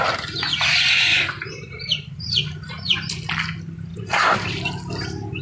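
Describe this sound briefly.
Metal ladle scraping and stirring shredded young coconut through sticky brown-sugar syrup in a wide aluminium pan, in short irregular strokes.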